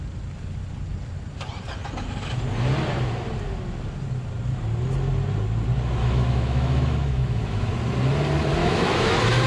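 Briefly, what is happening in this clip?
Nissan Terrano 4x4's engine working under load as it crawls over rough, rutted dirt, its revs rising and falling with the throttle.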